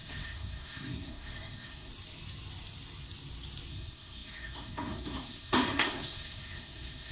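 Shallots, green chillies and an egg frying in a little oil in a small pan, making a faint steady sizzle. A spoon stirs the pan, with a few light clinks and one sharp clink against the pan about three-quarters of the way through.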